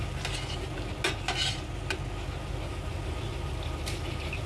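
Metal tongs clinking against a stainless steel pan as deep-fried bread slices are lifted out of hot ghee, over a low sizzle of frying. One sharp clink comes about a second in, with a brief clatter right after it.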